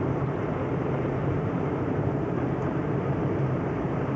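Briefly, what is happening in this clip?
Steady car noise heard from inside the cabin: the engine and the tyres running on a hail-covered road.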